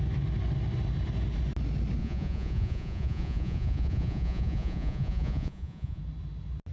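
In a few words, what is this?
car engine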